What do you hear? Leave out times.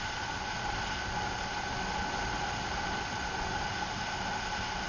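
Benelli 302R's 300 cc parallel-twin engine running at high revs in sixth gear at top speed, a steady unchanging drone. Heavy wind rush on the microphone runs underneath.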